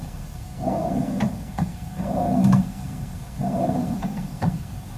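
Wooden dresser drawer sliding in and out on newly fitted under-mount metal drawer slides: three short rolling runs, with sharp clicks and knocks as it reaches its stops. It runs smoothly.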